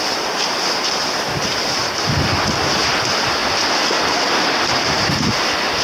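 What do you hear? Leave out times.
Outdoor wind ambience: a steady hiss.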